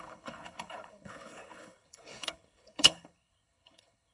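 Pliers working a pin out of a walk-behind tractor's steel wheel hub: scattered metallic clicks and scraping, then one sharp loud metal click about three seconds in.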